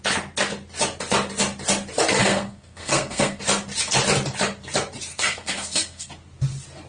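Tarot cards being shuffled by hand: a run of quick, irregular card slaps and flicks that stops about six and a half seconds in.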